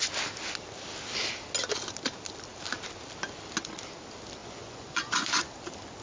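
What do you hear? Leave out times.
Small wood campfire crackling with scattered sharp pops and ticks.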